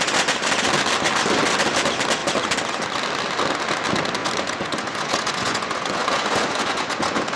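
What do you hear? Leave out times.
Many firecrackers and fireworks going off at once, blending into a dense, unbroken crackle of countless small bangs that holds steady throughout.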